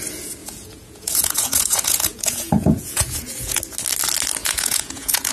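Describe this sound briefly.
Plastic wrapper of a 2021-22 Upper Deck Series One hockey card pack being torn open and crinkled.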